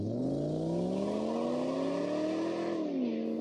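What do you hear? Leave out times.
Car engine accelerating.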